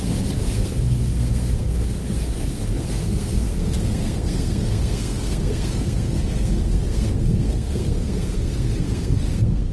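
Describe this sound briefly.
Heavy rain beating on a moving car's windshield and roof, over a steady low rumble from the car and its tyres on the wet road.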